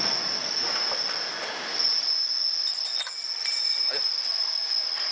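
Combination woodworking machine running: a steady high-pitched whine over a broad rushing noise, with a few sharp clicks in the second half.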